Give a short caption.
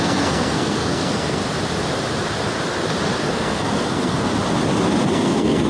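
Heavy shorebreak waves crashing and washing up the sand, in a steady roar that swells as each set breaks.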